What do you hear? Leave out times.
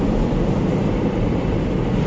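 Automatic car-wash rotating brushes scrubbing over the windshield and body with water spraying, a steady swishing wash noise muffled through the car's cabin.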